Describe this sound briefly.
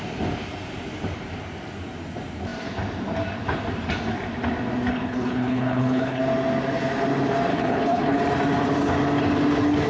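Vintage Glasgow electric tramcars running on street track, the wheels rumbling and clattering over the rails.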